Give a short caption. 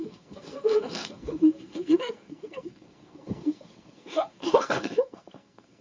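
Two girls laughing in repeated bursts.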